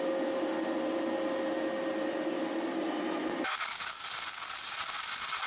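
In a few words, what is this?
arc welder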